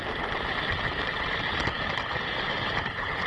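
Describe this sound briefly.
Steady rolling rumble and rattle of a G-scale pump car's wheels on garden-railway track, heard through a camera riding on the car, with a steady high whine over it. A live-steam locomotive pushes the car.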